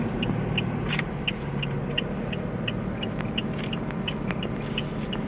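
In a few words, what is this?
turn signal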